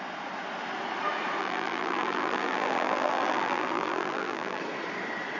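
A road vehicle passing by: a noise of tyres and engine that swells to its loudest about three seconds in, then fades.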